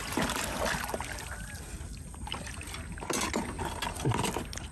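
Water pouring out of a tipped plastic bucket into shallow water, trailing off within the first couple of seconds. About three seconds in come a few sharp splashes and knocks as the bucket is set upright.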